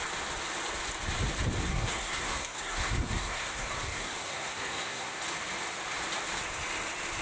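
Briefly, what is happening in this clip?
Heavy rain falling steadily, a dense even hiss of rain on standing water, ground and foliage.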